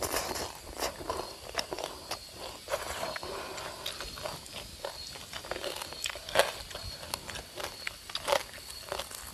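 Close-up chewing and crunching of crispy fried pork belly: irregular crisp crackles as the puffed skin breaks, with a sharper crunch about six and a half seconds in and another near eight and a half.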